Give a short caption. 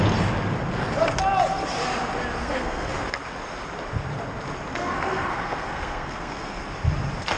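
Ice hockey game sounds: skates scraping on the ice, sticks and puck knocking, and players' indistinct shouts.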